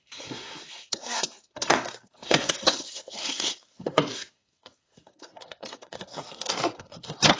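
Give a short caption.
Plastic shrink-wrap being torn off a sealed trading-card box by its tear strip and crinkled, in irregular crackling bursts, with a few light knocks and scrapes from the cardboard box being handled.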